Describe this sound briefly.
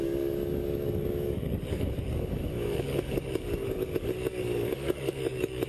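Honda 250R's two-stroke single-cylinder engine running under way on a dirt trail.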